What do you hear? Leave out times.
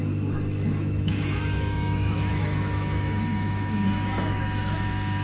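HTC electric hair trimmer running with a steady hum.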